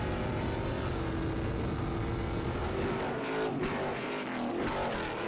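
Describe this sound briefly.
Stadium Super Truck's V8 engine heard from inside the cab at racing speed, its revs climbing and dropping through gear changes and braking.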